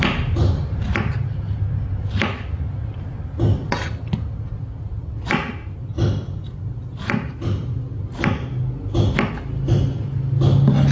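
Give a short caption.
Kitchen knife cutting peeled luffa on a wooden cutting board.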